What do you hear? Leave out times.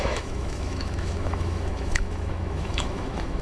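Close-miked chewing and wet mouth sounds of a person eating soft mango crepe cake: irregular small smacks and clicks.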